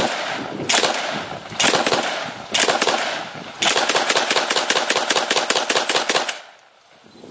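AA-12 fully automatic 12-gauge shotgun firing. First come several single shots spaced about a second apart, then a sustained automatic burst of about five shots a second, its 300-rounds-per-minute rate, for roughly two and a half seconds, which stops abruptly near the end.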